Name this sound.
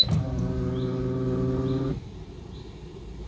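pump motor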